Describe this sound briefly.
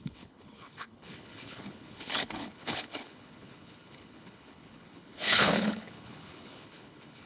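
Rocks and gravel scraping and clattering as stones are dug out and shifted by hand.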